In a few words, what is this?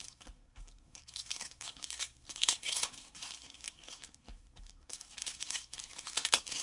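foil wrapper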